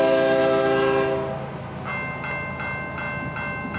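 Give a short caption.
Canadian Pacific diesel locomotive air horn sounding two long chord blasts, with the low rumble of the approaching locomotives beneath.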